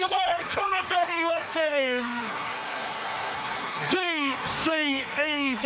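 Excited male TV commentary calling a try, over the steady noise of a stadium crowd that comes through alone for about a second and a half midway.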